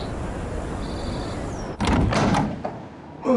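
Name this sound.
door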